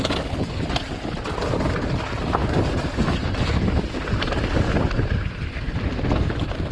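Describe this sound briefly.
Mountain bike riding down a rocky dirt trail: wind rushing over the action camera's microphone, with tyres on loose gravel and the bike rattling over rocks in frequent sharp knocks.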